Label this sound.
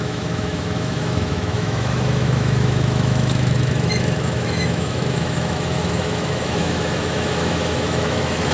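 combine harvester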